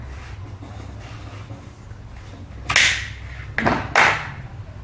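Kitchen knife cutting through an apple on a cutting board: two sharp cracks a little over a second apart, the second with a smaller click just before it.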